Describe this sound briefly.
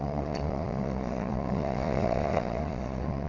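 Small waves washing onto a riverbank and wind on the microphone, over a steady low hum, with a few faint clicks of handling.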